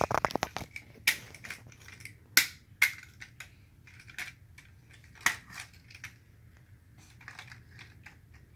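Hard plastic parts of a Tobot V transforming toy robot clicking and snapping as they are twisted and pressed into place: a quick rattle of clicks at the start, then single snaps every second or so, fainter and sparser toward the end.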